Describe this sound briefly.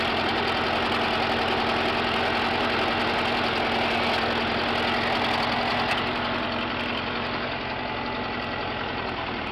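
A 1956 Farmall Cub's four-cylinder flathead engine running steadily as the tractor is driven off.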